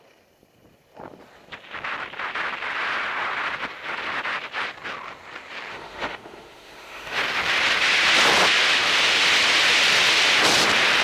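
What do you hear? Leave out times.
Wind rushing over a ski helmet camera's microphone, with skis hissing and scraping over a groomed piste during a downhill run.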